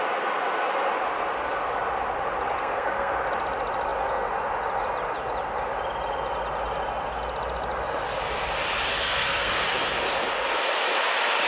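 Steady roar of a twin-engine jet airliner's engines after it has passed low overhead to land, with small birds chirping from about two to ten seconds in.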